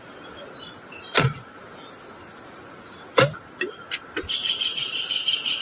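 Two sharp knocks about two seconds apart, a stick or knife knocking against a plastic water pipe while it is cleared of a blockage. From about halfway, a rhythmic high insect chirping starts and grows louder over a steady high hiss.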